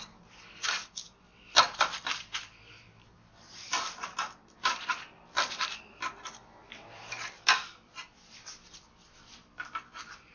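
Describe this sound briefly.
Plastic cling film crinkling and rustling in short bursts as it is handled and cut with a knife over loaves of bread dough on a wooden worktop.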